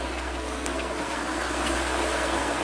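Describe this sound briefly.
Inland motor cargo barge passing close by: a steady engine drone under the rush of water from its bow wave and wash, slowly growing louder as it draws level.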